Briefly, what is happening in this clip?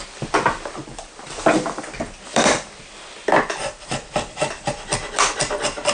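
Drawknife shaving a green maple spoon blank held in a shavehorse.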